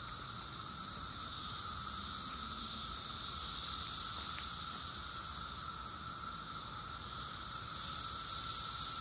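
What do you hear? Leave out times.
Chorus of Brood X periodical cicadas.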